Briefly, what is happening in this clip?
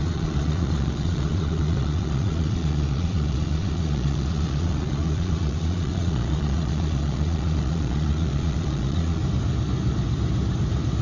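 Boeing B-17G Flying Fortress's Wright R-1820 Cyclone nine-cylinder radial engines idling on the ground with propellers turning, a steady low rumble that holds even throughout.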